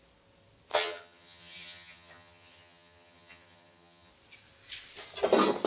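A single sharp clink with a short ring about half a second in, then a few faint small taps, and handling noise that grows near the end as the semicircular board is lifted off its hanging pin.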